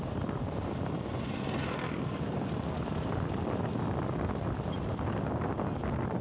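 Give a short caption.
Steady wind rush on the microphone, with engine and road noise from riding a motorbike along a rough dirt road.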